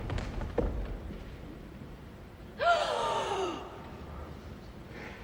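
A woman's voice lets out a shocked, sighing cry of dismay about two and a half seconds in, sliding down in pitch over about a second. A few faint knocks come before it.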